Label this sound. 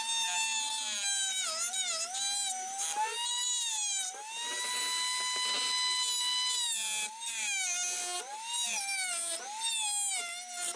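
rotary tool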